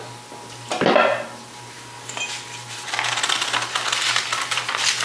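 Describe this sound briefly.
Thin aluminum disc blanks clinking against each other and the workbench and being scrubbed with a green abrasive scouring pad: scattered light metallic clicks, a few louder clinks, and stretches of rubbing.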